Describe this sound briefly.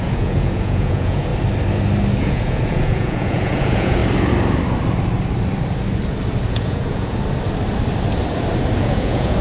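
Motorcycle riding on the road, its engine and the wind over the microphone making a steady low rumble.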